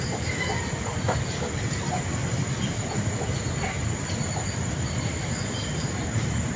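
Steady, high-pitched insect drone with short bird chirps scattered through it, over a low rumble.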